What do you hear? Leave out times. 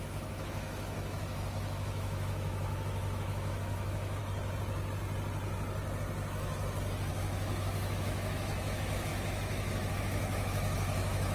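Mahindra 475 DI tractor's diesel engine running steadily, driving a rice thresher whose drum adds a dense, steady whir as paddy straw is fed through it.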